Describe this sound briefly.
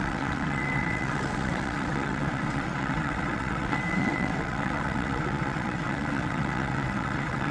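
Diesel engine of a crane truck idling steadily.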